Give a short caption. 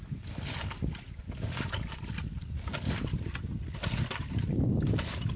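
Muddy water being scooped up and poured out with a plastic bucket, splashing and sloshing, as a shallow pool is bailed out by hand.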